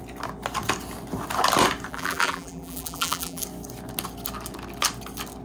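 Hard plastic capsule being pried open by hand: scattered clicks and rubbing of the plastic halves, with one sharp snap about one and a half seconds in, and a wrapper crinkling as the mini item is pulled out.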